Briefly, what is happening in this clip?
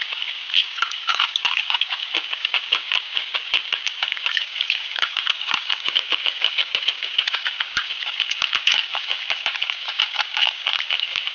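Crunching and crumbling of a brittle white chalk-like bar, bitten and broken between the fingers.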